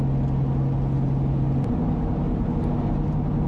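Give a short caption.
Car engine and tyre noise heard inside the cabin while cruising on a highway.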